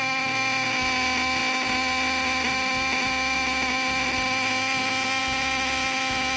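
Contact-breaker points of a home-made battery-and-ignition-coil 'strum platina' circuit vibrating open and shut, giving a steady, even electric buzz. The capacitor is wired correctly across the points, so they run without overheating.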